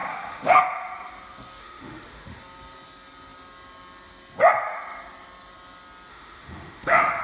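A puppy barking in short, high-pitched barks: two close together at the start, one about four and a half seconds in and one near the end.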